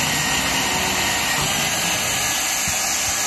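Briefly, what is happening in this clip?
Magnetic base drill running under load as its annular cutter bores through steel plate: a steady high whine over grinding.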